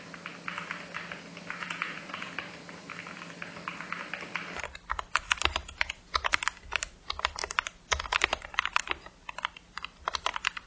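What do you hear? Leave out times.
Fast typing on a GK61 mechanical keyboard with lubed Gateron optical red linear switches: a dense, uneven clatter of keystrokes.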